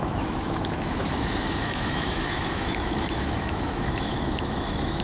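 A spinning reel being wound in as a small fish is played: a faint whirr with scattered light clicks, over a steady low background rumble.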